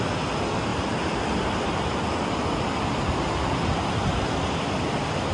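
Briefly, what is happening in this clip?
Steady rush of a mountain waterfall, with turbulent water pouring and splashing.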